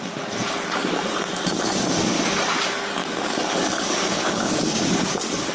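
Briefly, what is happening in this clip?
Vacuum cleaner running through a metal hose and tube, sucking up mixed craft debris off carpet: a steady motor hum under continuous rattling and clinking as sequins, buttons and beads crunch through the metal tube.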